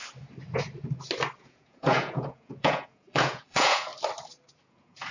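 A man laughing in short breathy bursts, with card-handling noise and a sharp click about three and a half seconds in as a metal card tin is opened.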